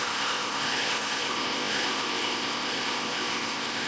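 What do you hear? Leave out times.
Sharp split air-conditioner outdoor unit running steadily, its compressor and condenser fan giving a constant hum and whir.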